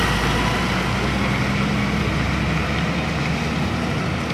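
Concrete mixer truck's diesel engine running as the truck drives away, the sound steadily fading.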